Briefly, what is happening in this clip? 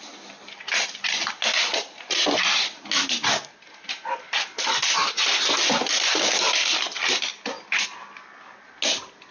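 Two dogs play-fighting: growling and scuffling, with claws clicking and scrabbling on a wooden floor.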